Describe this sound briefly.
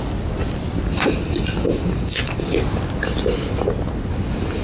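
Mouth sounds of a person eating strawberry fresh-cream cake: chewing with frequent, irregular sharp clicks.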